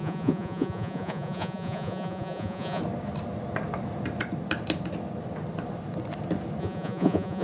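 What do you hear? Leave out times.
Scattered small metal clicks and clinks of a hex key and screws working on an airsoft electric gun's gearbox shell as it is unscrewed for disassembly.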